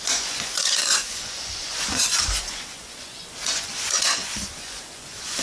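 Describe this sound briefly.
Dough scraper knocking and scraping on a granite worktop as a rope of cookie dough is cut into lengths.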